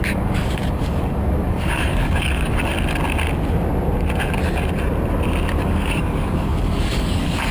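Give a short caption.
Wind rumbling on a handheld action camera's microphone.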